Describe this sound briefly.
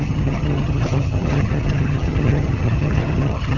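Whyte G-170S mountain bike riding down a dirt singletrack: a steady rush of wind on the action camera's microphone, with the tyres rolling over dirt and stones and the bike knocking and rattling irregularly over bumps.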